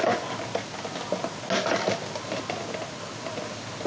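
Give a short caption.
Cardboard toy box being handled and worked at by hand: scattered clicks and crinkles.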